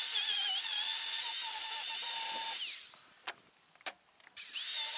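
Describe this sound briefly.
Corded angle grinder spinning up.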